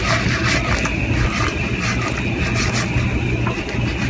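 Chicken and diced peppers sizzling faintly in a frying pan, a steady crackling hiss.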